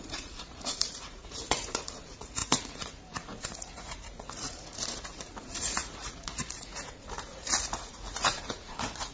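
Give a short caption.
A paper and card photo mailer being torn open by hand: many short, irregular rips and crinkles of paper.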